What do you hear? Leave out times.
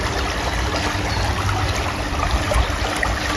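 Shallow stream running steadily.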